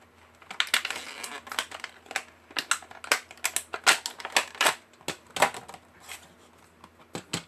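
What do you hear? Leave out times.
Plastic blister packaging and its cardboard backing crackling and crinkling in quick irregular bursts as it is pulled open by hand.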